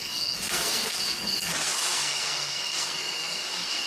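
Crickets chirping faintly: a steady high trill, with short higher chirps in the first two seconds and a couple of soft clicks.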